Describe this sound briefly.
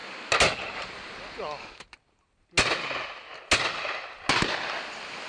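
Shotgun shots at game birds, many in succession at irregular intervals, some close and loud and others fainter and farther off.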